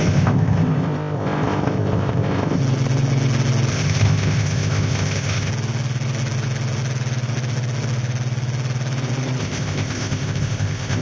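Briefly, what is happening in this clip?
Yuneec Typhoon Q500 4K quadcopter's motors and propellers humming steadily, heard from on board the drone.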